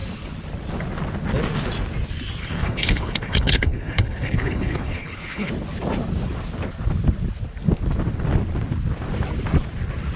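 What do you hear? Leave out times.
Wind buffeting the camera microphone on an open bass boat, an uneven low rumble throughout.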